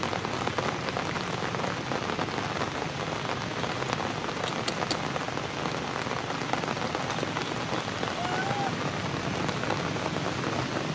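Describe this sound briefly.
Steady hiss of rain falling.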